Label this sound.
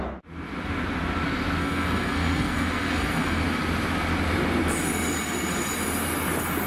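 train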